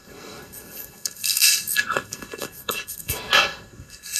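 Small resin diamond-painting drills tipped from a little plastic bottle into a plastic tray: light scattered clicking and rattling, with one sharp click a little under three and a half seconds in.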